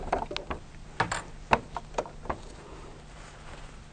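Hands handling fabric at a stopped overlocker: a scatter of small clicks and light rustles, thickest in the first two and a half seconds, over a faint steady hum.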